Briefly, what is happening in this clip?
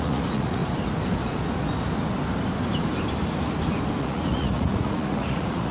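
Steady low outdoor background noise with faint, scattered chirps of small birds.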